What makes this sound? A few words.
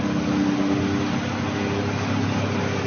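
truck engine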